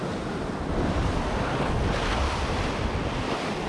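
Sea waves breaking and washing against a rocky shore, with wind buffeting the microphone. The surge builds about a second in and is loudest around two seconds in.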